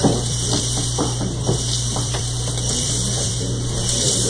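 Slinky spring shaken side to side across a floor, its coils rattling and scraping with a rustling hiss and scattered faint clicks, over a steady low hum.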